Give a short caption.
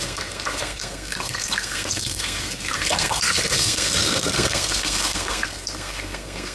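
A sponge soaked in soapy floor-cleaner solution being squeezed over and over, the liquid squelching and splashing out in irregular bursts, with drips falling between squeezes.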